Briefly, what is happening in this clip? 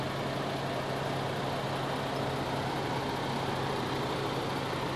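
MAN TGS 32.400 concrete mixer truck's six-cylinder diesel engine idling steadily.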